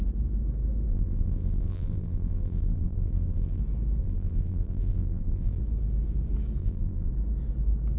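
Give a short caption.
Steady low engine rumble heard from inside a car cabin while it creeps along a ferry's enclosed car deck.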